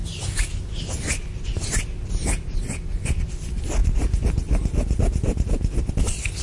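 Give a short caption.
Crispy ASMR hand sounds close to a microphone.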